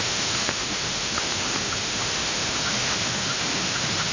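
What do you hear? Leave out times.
Steady hiss with no clear source.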